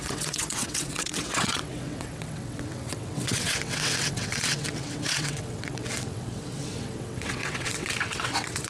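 Packaging crinkling and rustling as it is handled and pulled apart, in irregular spells of crackles, with a faint steady hum underneath.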